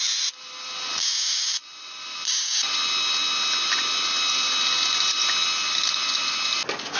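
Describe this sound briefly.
TIG welding arc on steel plate.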